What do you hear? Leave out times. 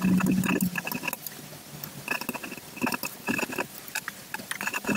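Ballpoint pen writing on paper: irregular short scratches and ticks of the tip as words are written out.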